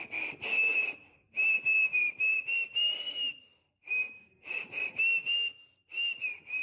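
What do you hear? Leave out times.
A person whistling through fingers held at the lips, imitating the call of the blekok bird.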